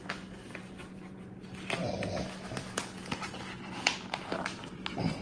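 Paper envelope rustling and crinkling as it is handled and worked open, with small sharp taps and clicks from about one and a half seconds in. A couple of short vocal sounds come about one and a half seconds in and near the end.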